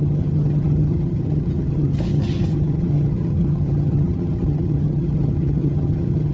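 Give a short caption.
Boeing 777-300ER's GE90-115B jet engines at takeoff thrust, heard inside the cabin over the wing: a loud, steady low roar with faint steady whining tones above it, through the takeoff roll and liftoff.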